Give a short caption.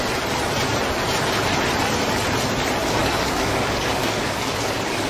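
Heavy rain falling steadily as a torrential downpour: a dense, even hiss that neither builds nor eases.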